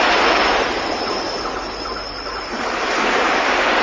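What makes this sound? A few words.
ocean waves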